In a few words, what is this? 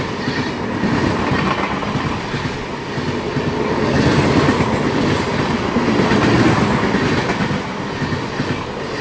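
passing train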